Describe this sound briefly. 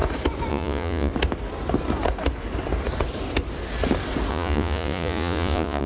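Fireworks going off: a scattered string of sharp cracks and bangs over a steady low rumble.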